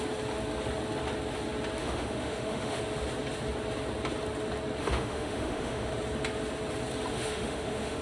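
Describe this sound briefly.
Kitchen range-hood extractor fan running steadily with a constant hum, and a few light knocks of a wooden spatula against a skillet as food is stirred.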